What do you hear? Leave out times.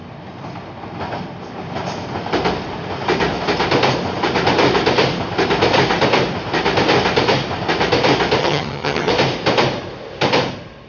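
Nankai Koya Line electric train crossing a steel girder railway bridge: a rumble and rattle of the bridge deck that builds as the train approaches, with a rapid run of sharp wheel clacks over the rail joints as the cars pass.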